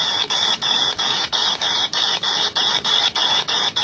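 Quansheng UV-K5(8) handheld radio's speaker hissing with 27 MHz CB-band static, cut by a short drop-out about three times a second as the receiver steps from channel to channel while the button is held.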